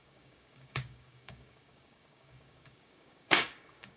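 Small fly-tying scissors snipping fibres: a sharp snip about a second in and a louder one near the end, with a couple of fainter clicks between.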